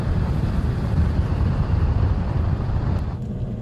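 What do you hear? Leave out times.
A 4WD vehicle's engine running with a steady low note.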